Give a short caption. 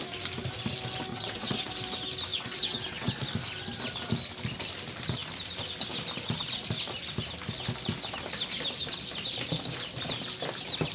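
A brood of several dozen newly hatched ducklings peeping constantly, many short high calls overlapping, over a dense crackle of small clicks and scratches.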